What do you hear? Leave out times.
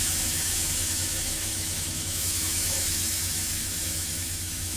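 Batter and oil sizzling steadily on a hot non-stick tawa, an even hiss with a low hum underneath.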